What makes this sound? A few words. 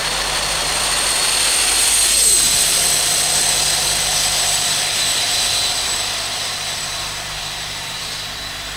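train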